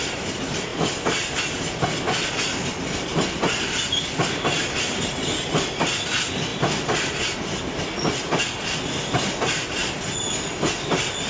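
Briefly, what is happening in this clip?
Long freight train of covered bogie hopper wagons rolling past, its wheels clattering over rail joints and pointwork in a continuous stream of clicks and knocks.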